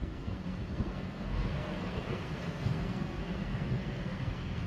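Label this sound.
car horn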